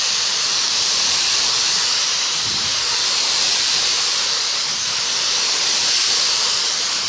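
Gravity-feed paint spray gun hissing steadily with compressed air as it sprays a second coat of primer onto a car body panel.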